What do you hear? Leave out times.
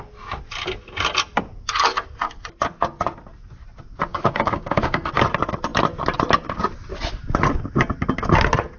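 Hand ratchet clicking in quick runs while loosening the small bolts and nuts of an exhaust heat shield, with scattered metal clinks and scrapes of the socket and shield.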